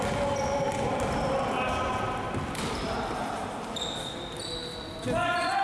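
A basketball being dribbled on a gym floor, the bounces echoing in a large sports hall, under players' shouts and calls, one louder call near the end.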